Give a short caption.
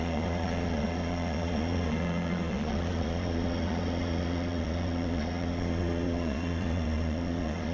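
Kubota BX23S tractor-loader-backhoe's three-cylinder diesel engine running steadily while the backhoe boom is swung and worked.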